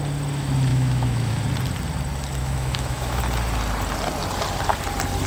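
Dodge Challenger R/T's V8 exhaust, with its active exhaust valves and resonators deleted, running as the car drives up and slows: loudest and dropping a little in pitch about a second or two in, then settling to a steadier low note as it rolls to a stop.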